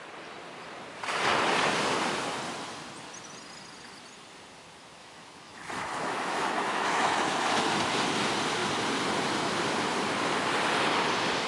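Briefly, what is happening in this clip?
Ocean surf breaking and washing up a sandy beach, an even rushing noise.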